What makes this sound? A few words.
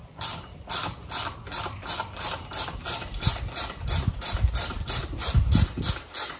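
ratchet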